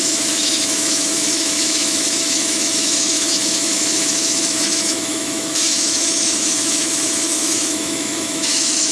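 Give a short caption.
Sandblast cabinet gun blasting abrasive onto the parts of an old toy tractor.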